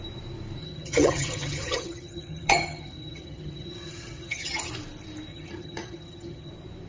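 Water poured from a steel vessel into a pressure cooker pot already holding water and grain: two short splashing pours, each about half a second to a second long, with a sharp metal clink after each. A faint steady high tone runs underneath.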